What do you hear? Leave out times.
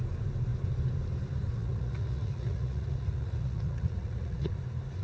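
Low, steady road and engine rumble heard inside a moving car's cabin. It slowly fades as the car slows.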